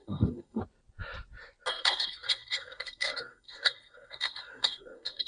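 Light, irregular metallic clinks and taps, with a little scraping, as galvanized fence poles and their fittings are handled; the clinks come more thickly from about one and a half seconds in.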